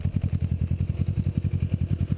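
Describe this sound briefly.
Kawasaki Versys 650 parallel-twin engine, heard from the rider's seat, revving up and dropping back in long swells as the bike accelerates and slows around the cones on grass.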